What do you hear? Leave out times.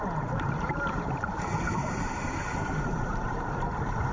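Underwater sound through a camera housing: a steady rumbling hiss.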